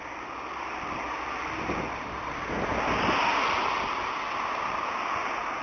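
A vehicle passing on a wet road: tyre hiss on the wet surface swells to a peak about halfway through, then fades.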